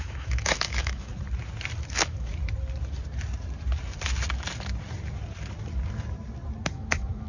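Fresh green corn husks being torn and peeled back by hand from ears on the stalk: crisp leafy rips and rustling in several short bursts, with a sharp snap about two seconds in and two quick clicks near the end.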